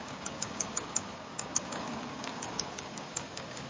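Computer keyboard keys tapped in a quick, uneven run of faint clicks, about five a second, as the keys are pressed to move a player through a maze game.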